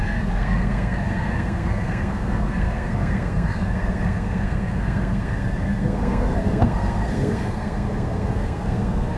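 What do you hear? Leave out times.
A large flock of migrating geese calling together: a dense, continuous chorus of overlapping honks, with a steady low rumble underneath.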